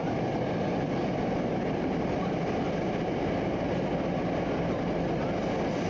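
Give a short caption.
Tokyo Metro Ginza Line subway train running through a tunnel, heard from inside the car: a loud, steady rumble of wheels on track.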